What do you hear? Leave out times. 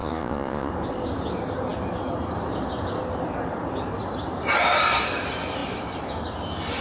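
A person taking deep breaths in and out during an overhead stretching breathing exercise, four audible breaths spread across the stretch, over steady background noise with faint bird chirps.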